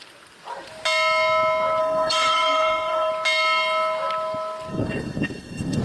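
A single church bell hung on a post, struck by hand three times about a second and a quarter apart, each stroke ringing on into the next before the ringing fades out about four and a half seconds in.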